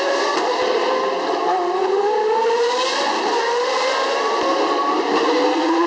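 GP2 race cars' 4-litre Mecachrome V8 engines at full throttle, several cars passing in turn. Their engine notes overlap, each climbing in pitch as the cars accelerate away.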